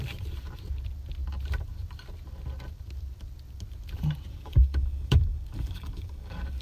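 Hand fitting a plastic plug onto a diagnostic port and twisting its snap ring to lock it: rustling of wires and handling noise with small clicks and scrapes, and two sharper knocks a little after four and a half seconds in.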